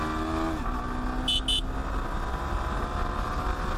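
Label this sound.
motorcycle engine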